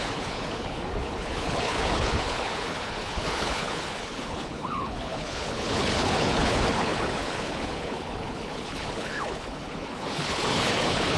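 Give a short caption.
Small Mediterranean waves breaking and washing up a sandy beach.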